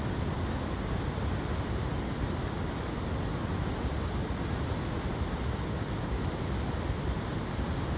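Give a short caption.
Loud, unchanging hiss of static noise filling the recording and covering any speech: a recording fault that leaves the voice inaudible.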